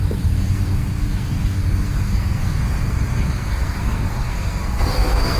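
Outdoor ambience: a low steady rumble with a faint high insect trill; about four and a half seconds in it cuts abruptly to a louder, steady high-pitched cricket chirring.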